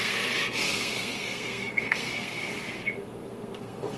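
Long draw on a rebuildable squonk atomizer fired from a mechanical box mod: a steady airy hiss of air pulled through the atomizer's airflow, with a faint thin whistle under it. It stops about three seconds in.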